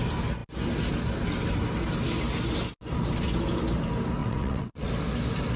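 Steady rushing hiss that cuts out briefly three times.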